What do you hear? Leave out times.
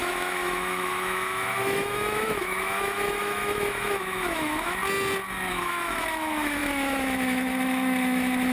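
Kawasaki ZX-10R inline-four superbike engine at racing speed, heard from an onboard camera. Its pitch climbs and drops repeatedly through the gears and corners.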